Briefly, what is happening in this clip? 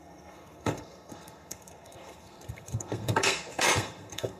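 Small metal clicks and rattles of a limit switch and its roller lever arm being handled and fitted back together.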